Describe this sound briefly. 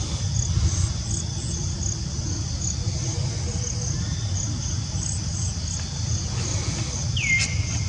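Insects chirping steadily, a high-pitched pulsing over a low rumble.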